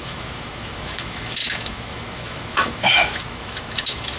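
Brief metallic handling sounds while a rear differential drain plug is refitted: a short scrape about one and a half seconds in, then a click and a clink near three seconds, over a low background.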